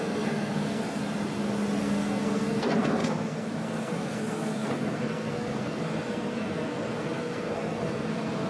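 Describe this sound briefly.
Heavy diesel engine running steadily.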